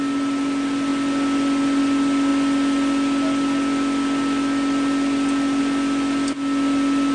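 Steady machine hum with an airy whoosh from the running CO2 laser engraver setup, with a brief dip near the end.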